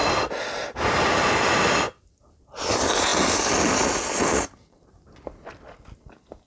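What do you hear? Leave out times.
A person blowing hard on steaming instant ramen noodles in a few long breaths.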